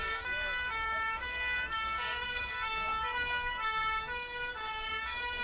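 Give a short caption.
A fire engine's two-tone siren sounding continuously, stepping back and forth between a high and a low note, over a low steady engine rumble.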